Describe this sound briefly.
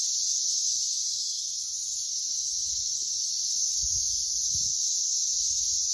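Brood X periodical cicadas in full chorus.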